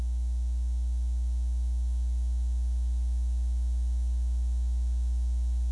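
Steady electrical mains hum with a stack of steady overtones above it, unchanging throughout.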